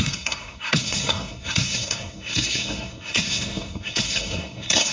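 Slide hammer clamped to a fuel injector in a BMW N20 cylinder head, its weight slammed against the stop seven times in a steady rhythm, about one blow every 0.8 seconds, to pull the injector out.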